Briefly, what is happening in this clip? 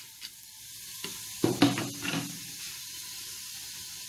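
Whole spices (cinnamon stick, anise, cardamom and seeds) frying in hot oil for a tempering.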